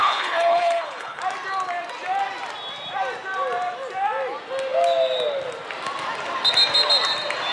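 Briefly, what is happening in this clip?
Indoor volleyball match in a large hall: many overlapping voices of players and spectators calling and shouting, with the smack of volleyballs being hit and bouncing on the court.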